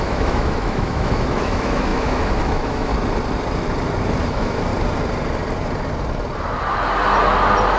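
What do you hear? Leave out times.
A BMW G 310 GS motorcycle riding through city traffic: its engine running under a steady rush of wind on the microphone.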